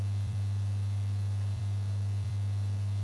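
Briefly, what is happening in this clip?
Steady electrical mains hum: a low, unchanging drone with a fainter overtone above it, over faint hiss.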